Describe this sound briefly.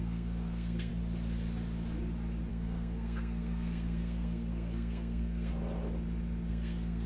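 Steady low hum of a room air conditioner, with a few faint, short clicks and rustles scattered through it.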